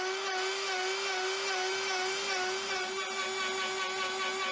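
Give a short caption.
A Shapeoko Pro CNC's router spins a large-diameter surfacing bit through a 1/4-inch MDF fence strip with a steady high whine.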